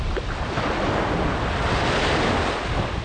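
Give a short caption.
Ocean surf, waves breaking and washing up the beach one after another.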